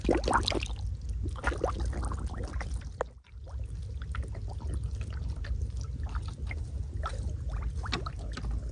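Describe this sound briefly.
Shallow field water splashing and sloshing in irregular strokes as someone wades and works their hands through it, over a steady low rumble.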